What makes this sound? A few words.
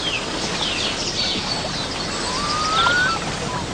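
birds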